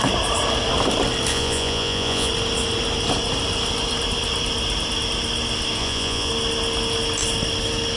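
Crickets chirping steadily over a faint, steady hum, the Husqvarna Automower 315X robotic lawn mower running quietly, with a few faint ticks.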